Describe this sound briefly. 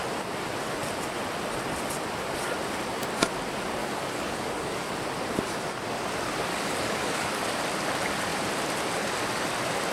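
Steady rushing of a shallow creek running over boulders.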